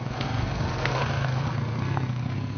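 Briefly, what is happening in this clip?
Off-road trail motorbike engine running at a steady low note.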